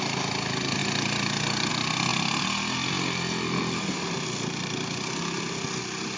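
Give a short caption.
Kawasaki Bayou 250 ATV's single-cylinder four-stroke engine revving up and down as it is ridden.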